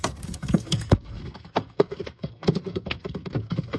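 Albacore tuna thrashing on a boat deck, its tail and body beating in a fast, uneven patter of taps and knocks.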